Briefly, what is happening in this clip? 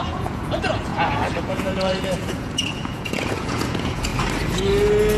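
Tennis balls struck by rackets and bouncing on a hard court during a feeding drill, short sharp hits scattered through, under near-continuous shouted calls from the coach and players.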